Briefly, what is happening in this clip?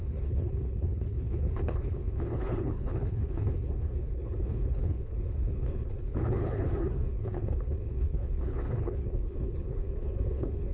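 Steady, loud low rumble of riding a bike.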